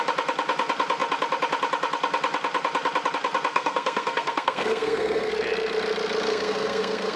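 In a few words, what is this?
car engine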